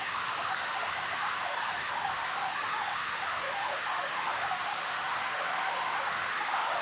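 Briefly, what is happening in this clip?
Rocky forest stream running over boulders and small cascades: a steady, even rush of flowing water that stays constant throughout.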